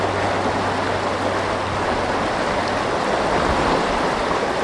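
Fast-flowing, muddy river floodwater rushing past in a steady, even rush.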